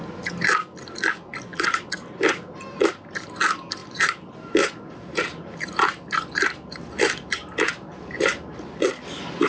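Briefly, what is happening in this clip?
Frozen passion fruit pulp and seeds being bitten and chewed.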